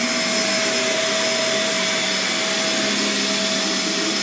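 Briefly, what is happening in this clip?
Shark Navigator upright vacuum cleaner running steadily while being pushed over carpet: a continuous rush of air with a steady motor whine.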